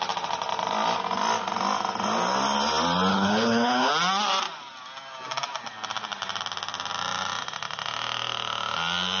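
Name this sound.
dirt bike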